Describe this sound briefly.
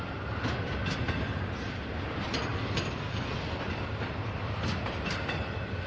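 Norfolk Southern freight train rolling past: a steady rumble of cars with steel wheels clicking over rail joints throughout.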